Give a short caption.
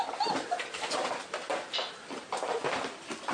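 Great Dane puppies, about four weeks old, giving short high whimpers and squeaks while jostling to nurse from their mother. Many quick clicks and scrapes run through it, from their claws on the parquet floor.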